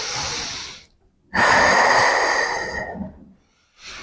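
A woman breathing audibly while exercising: a short, soft breath, then a louder, longer one lasting nearly two seconds.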